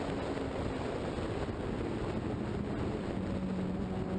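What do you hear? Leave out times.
F1 racing sidecar's 1000 cc four-stroke motorcycle engine heard onboard: it idles briefly.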